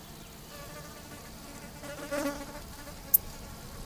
I placed the microphones in low bushes, 30 cm. Altitude 1548 m.
Lom Uši Pro, MixPreII